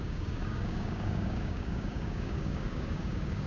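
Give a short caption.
Steady city street traffic noise, vehicles running past over the hiss of heavy rain.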